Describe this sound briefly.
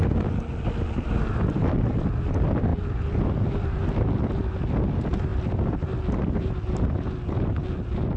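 Wind buffeting the microphone of a bike-mounted camera while a mountain bike rolls along, with heavy low rumble throughout.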